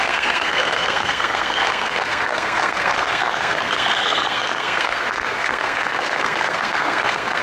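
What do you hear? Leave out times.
Audience applauding: dense, continuous clapping that holds steady, with a few faint voices mixed in.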